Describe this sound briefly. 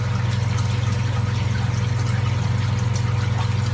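Steady low machine hum with a faint hiss behind it, unchanging throughout.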